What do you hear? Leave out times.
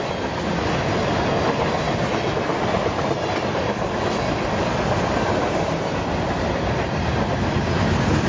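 Freight cars of a long train rolling past at speed: a steady rumble and rush of steel wheels on rail, with scattered clicks from the wheels over the track.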